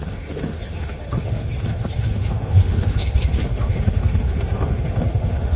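Stone muller (batta) rubbed back and forth on a flat grinding stone (sil), crushing whole red chillies into a wet paste: a continuous low scraping with small gritty clicks.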